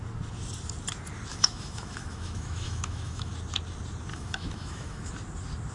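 Paper towel rubbing and crinkling against a plastic headlight lens as it is polished by hand, with scattered sharp ticks, the loudest about a second in, over a steady low background hum.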